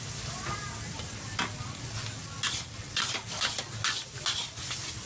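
Stir-frying in a wok: a steady sizzle, with a metal ladle and spatula scraping and clanking against the wok about eight times, mostly in the second half.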